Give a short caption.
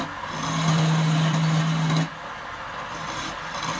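A wood lathe spins a wooden spindle while a hand-held chisel cuts it, giving a scraping hiss of shavings over a low hum.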